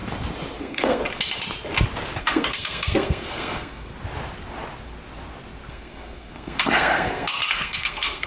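Ratchet of a torque wrench clicking as main bearing cap bolts are run down, with an occasional knock. The clicking comes in two spells, and the second, near the end, is quicker and denser.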